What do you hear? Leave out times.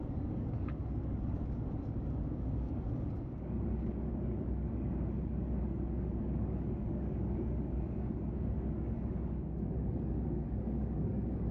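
Steady in-flight cabin noise of a Boeing 737 MAX 9 at cruise: the even rush of air and engine noise heard from inside the passenger cabin, with a few faint clicks.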